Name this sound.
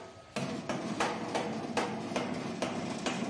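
angle grinder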